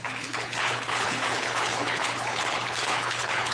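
A congregation applauding, with many people clapping steadily, over a low steady hum.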